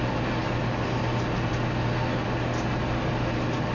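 Room tone: a steady low hum under faint hiss, with a faint click near two and a half seconds in.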